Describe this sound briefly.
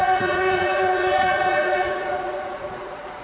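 A SEPTA Silverliner IV electric commuter train passes close, sounding its chord horn as it comes.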